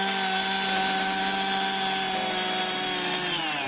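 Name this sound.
power tool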